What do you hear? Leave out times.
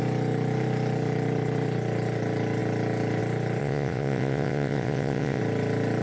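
Race-tuned Honda GTR 150 motorcycle's single-cylinder four-stroke engine, fitted with an aftermarket racing exhaust, running at a steady speed on the stand.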